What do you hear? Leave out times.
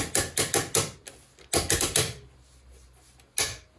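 Odhner Model 8 pinwheel arithmometer being worked by hand, all metal clicking and ratcheting. A few clicks come first.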